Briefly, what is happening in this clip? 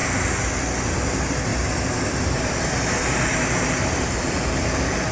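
TIG welding arc on a carbon steel pipe socket fitting, a steady even hiss, during the fill pass.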